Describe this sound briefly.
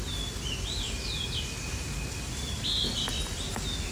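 Several small birds chirping and calling on and off over a steady low background rumble of outdoor noise.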